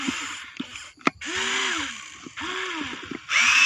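Huina RC excavator's small electric motors whirring in short bursts as the boom and bucket move, each burst rising and then falling in pitch. There is a sharp click a little over a second in, and the whir is loudest near the end.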